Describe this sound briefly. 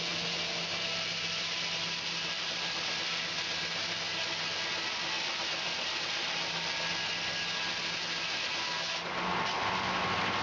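Sawmill belt-driven by a Keck-Gonnerman steam traction engine, sawing a timber on the moving carriage.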